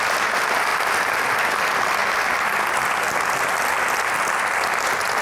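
Audience applauding, many hands clapping at a steady level.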